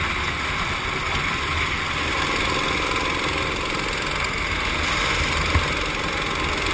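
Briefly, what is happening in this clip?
Go-kart engine running hard at racing speed, heard from a camera mounted on the kart, over a steady rush of wind and tyre noise.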